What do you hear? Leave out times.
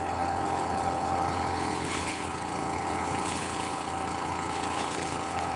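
RYU petrol brush cutter's small engine running steadily at a constant speed, with short crackles now and then over the engine note.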